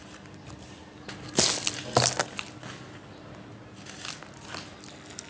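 Hands squeezing and crumbling molded domes of dry yellow sand: crunching, loudest in a cluster about one and a half seconds in, with a few softer crunches later.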